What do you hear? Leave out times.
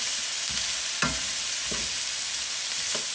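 Sliced bell peppers and red onions sizzling steadily in oil in a stainless steel pan while being stirred with metal tongs.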